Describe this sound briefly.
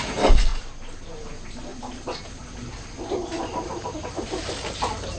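Chickens clucking on and off in the background, with scattered sharp knocks and clicks from a clay pot being handled on a wooden table and pruning shears cutting herb stems.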